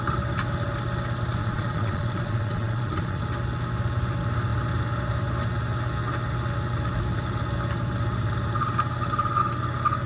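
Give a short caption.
Small benchtop metal lathe running steadily, its motor humming with a steady whine.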